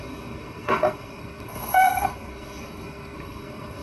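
A sharp double knock, a small ceramic vase set down on a stone countertop, about a second in. About a second later a cat meows once, briefly.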